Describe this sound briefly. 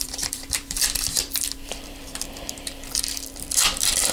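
Foil wrappers of trading-card packs being torn open and crumpled by hand.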